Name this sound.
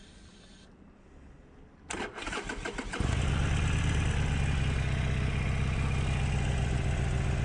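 motorcycle engine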